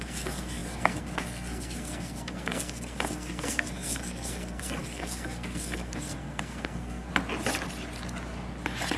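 Spoon stirring glue and water in a plastic tub: faint scraping with scattered light clicks as it knocks against the tub's sides.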